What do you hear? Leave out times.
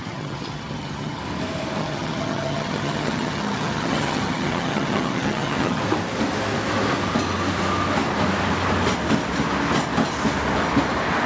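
City street ambience: a steady traffic rumble fades in and builds.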